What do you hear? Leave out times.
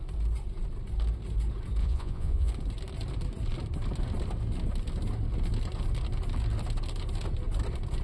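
Car driving on a wet road, heard from inside the cabin: a steady low rumble of engine and tyres under an even hiss of rain and spray.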